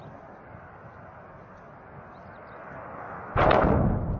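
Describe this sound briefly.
Two distant explosion booms from tanker trucks blowing up in a fuel fire.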